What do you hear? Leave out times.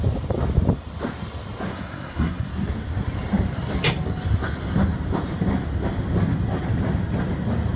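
Railway passenger coaches rolling slowly over jointed track and pointwork, their wheels rumbling with a sharp click now and then, heard from an open carriage window.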